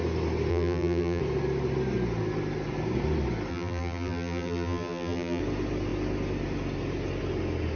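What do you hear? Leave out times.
Heavy log truck's diesel engine running under load, its pitch dipping and rising several times as it is throttled up and down.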